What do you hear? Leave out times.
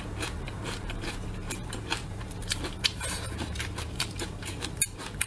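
Close-miked eating sounds.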